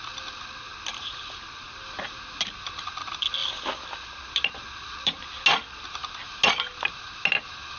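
Steel knife blade and hammer clinking and knocking against an anvil as they are handled: a string of sharp metal clinks, the loudest about five and a half and six and a half seconds in.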